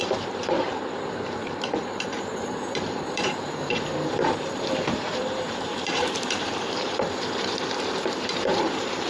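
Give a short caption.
A mushroom and tofu stir-fry sizzling steadily in a non-stick frying pan while it is stirred with a plastic spatula, giving sharp clacks and scrapes against the pan.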